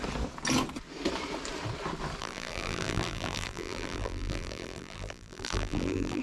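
Scuffing and rustling of a person moving through a cramped brick passage, with two sharp knocks, one about half a second in and another about five and a half seconds in.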